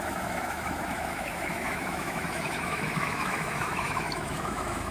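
Water gushing from an irrigation pipe outlet into a concrete tank, a steady splashing rush.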